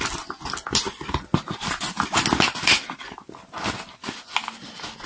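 A Makarov pistol being pushed and worked into a tight nylon holster pouch: fabric rubbing and scraping, with scattered sharp clicks of the metal pistol against the pouch. The loudest click comes about three seconds in.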